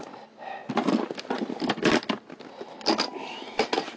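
Small hard objects being handled and rummaged through in a box: light rattles and a few sharp clicks about a second apart.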